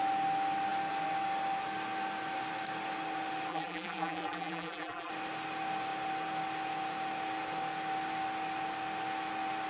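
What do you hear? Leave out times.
Steady hum of an elevator car, a fan-like hiss with two constant held tones, one lower and one higher.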